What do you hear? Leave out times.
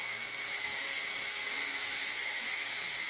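Motor and propeller of a radio-controlled flying wing running at a steady throttle in flight, heard through a camera mounted on the wing. A steady high whine sits over a constant rush of wind noise.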